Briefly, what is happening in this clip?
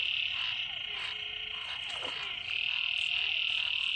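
A dense chorus of frogs calling from rain-flooded ground.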